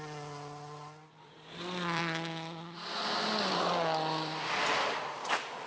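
Rally car engine running hard as the car speeds past on a gravel road, its pitch bending as it passes. It is heard over several passes, with a dip about a second in and a rushing noise on top in the second half.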